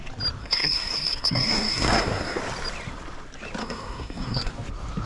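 Wind and water noise around a small fishing boat drifting on open sea. A thin, high, wavering whine is heard briefly between about a half and one and a half seconds in.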